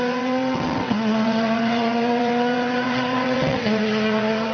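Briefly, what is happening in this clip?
Rally car engines revved hard through the gears, the pitch climbing, breaking at each shift and dropping steeply under braking for corners, over and over.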